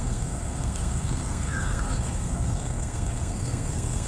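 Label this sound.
rooster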